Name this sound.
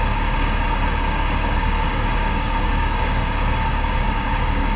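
car interior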